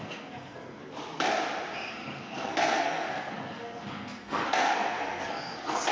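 Squash rally: a hard rubber ball struck by rackets and slapping the court walls, four sharp hits about one and a half to two seconds apart, each ringing on in the court.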